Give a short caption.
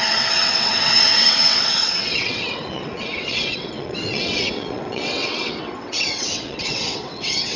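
Learjet 45XR's twin Honeywell TFE731 turbofans running at taxi power, a steady high-pitched whine.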